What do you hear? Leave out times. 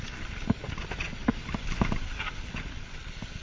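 Mountain bike rolling fast downhill over loose stones and gravel: tyres crunching and the frame and parts rattling with many small knocks over a steady low rumble.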